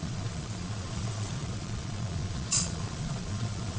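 Low steady room hum with a single sharp metallic click about three seconds in, from a tuning fork being struck or tapped for a hearing test.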